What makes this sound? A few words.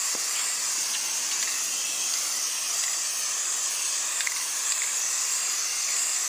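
aerosol spray can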